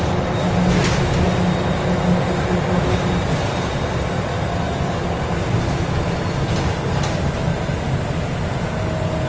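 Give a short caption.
Interior of a Scania L94UB single-deck bus on the move: the engine's steady drone, shifting in pitch a few times as the bus changes speed.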